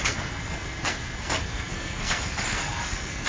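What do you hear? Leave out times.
Excursion train rolling across a steel trestle bridge, heard from an open-air car.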